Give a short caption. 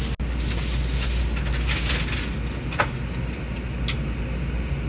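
Steady low rumble of a Shinkansen bullet train running at speed, heard inside the passenger car, with a few light clicks now and then.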